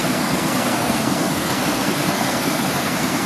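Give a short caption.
Small waterfalls and cascades pouring over rocks into a pool.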